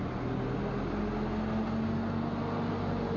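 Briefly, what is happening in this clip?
Diesel engine of a single-decker city bus running steadily as the bus drives slowly past, a constant low drone with a steady hum.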